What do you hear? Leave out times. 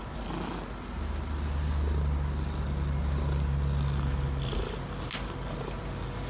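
A year-old house cat purring steadily while being stroked.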